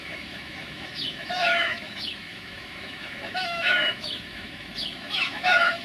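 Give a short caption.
A bird calling over and over.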